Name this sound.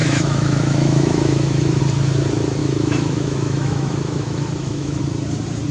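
vehicle engine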